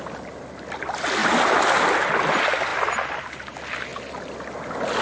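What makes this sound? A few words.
sea waves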